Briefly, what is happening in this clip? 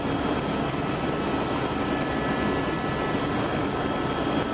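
Helicopter in flight, heard from inside the cabin: a steady engine and rotor drone with faint, steady high whining tones.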